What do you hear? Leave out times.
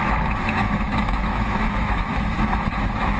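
Engine of a Jimco Class One off-road race car running hard, heard from inside the cockpit, its pitch rising and falling as the driver works the throttle, over a constant loud rush of noise.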